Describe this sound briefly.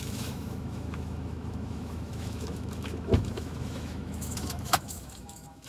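Car engine idling steadily, heard from inside the cabin.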